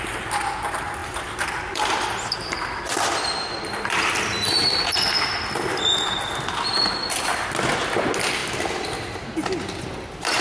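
Badminton rally: rackets strike the shuttlecock in sharp cracks a second or more apart, with short high squeaks of shoes on the court mat between hits.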